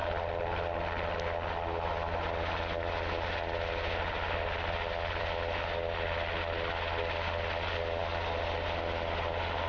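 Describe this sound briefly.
Coast Guard search-and-rescue helicopter hovering, with a loud, steady, unbroken rotor and engine drone.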